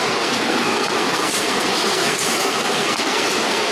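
Steady outdoor background hiss with a few brief crackles, like dry leaf litter, about one to three seconds in.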